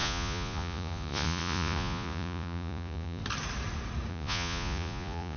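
Honor guards' synchronized rifle drill: five sharp, echoing cracks as the rifles are slapped and caught in unison. The second crack is the loudest, and each one rings briefly off the stone walls.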